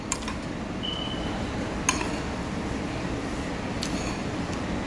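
A few light clinks of a metal spoon and fork against a noodle-soup bowl, over a steady low hum of room noise.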